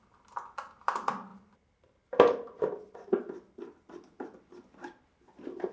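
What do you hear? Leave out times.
Screwdriver work on a plastic motor-starter enclosure: a sharp click, a few knocks and a louder clack as the cover goes on.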